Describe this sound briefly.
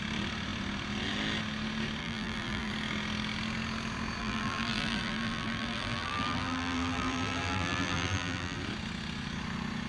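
ATV engine running at a steady cruise while the quad is ridden along a trail.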